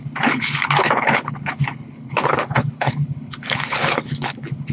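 Handwriting: a string of short, scratchy pen strokes on a writing surface, irregular in spacing, over a faint steady low hum.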